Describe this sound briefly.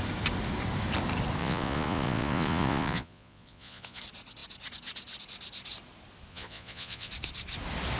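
Aluminium foil crinkling and crackling with many sharp clicks as it is peeled off a small wrapped form by hand.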